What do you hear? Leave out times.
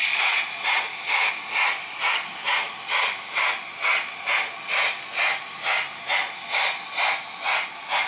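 Steam locomotive sounds from an ESU LokSound decoder in a REE Modeles 231 PLM Pacific model.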